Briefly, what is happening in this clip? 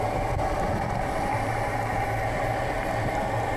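Muffled underwater sound picked up by an action camera inside its waterproof housing: a steady low rumble and hiss.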